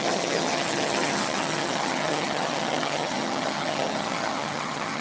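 Carris tourist tram rolling along its street track: a steady rumble of wheels on rails that slowly fades as the tram draws away.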